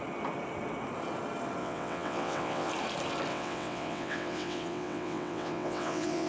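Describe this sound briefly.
Cat EP20NT three-wheel electric forklift working its mast.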